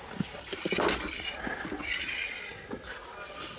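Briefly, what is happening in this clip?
Scattered knocks and clatter of building work.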